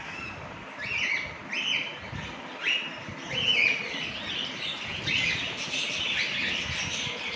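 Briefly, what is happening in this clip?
Small parrots in an aviary, cockatiels among them, chirping and squawking in quick, overlapping calls, with a few louder calls standing out.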